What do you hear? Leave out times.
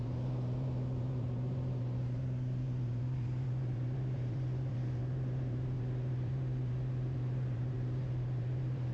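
Single-engine high-wing light aircraft's engine and propeller droning steadily at climb power, heard from inside the cabin during takeoff and climb.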